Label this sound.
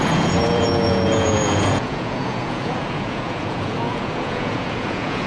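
traffic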